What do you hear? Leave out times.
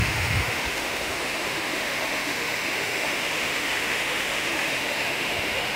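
Shallow river running among rocks: a steady rush of flowing water.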